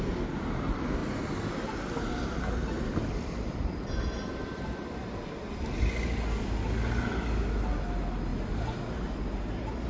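Articulated Bombardier Flexity Outlook streetcar rolling through an intersection on its rails, its low rumble strongest in the middle of the stretch as it passes close by, over steady city traffic noise.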